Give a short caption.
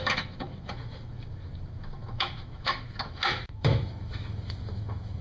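Metal clinks of steel bolts being handled and threaded into an intake manifold, with irregular clicking of a hand ratchet as the bolts are run down.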